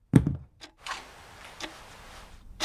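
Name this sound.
clock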